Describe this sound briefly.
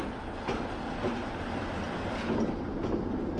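ChME3 diesel shunting locomotive passing close at low speed, its diesel engine running with a steady drone.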